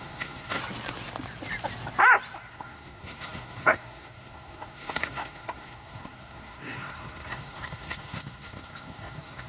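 Young shepherd-type puppy barking in play: a high bark about one and a half seconds in and a shorter, sharper one about three and a half seconds in.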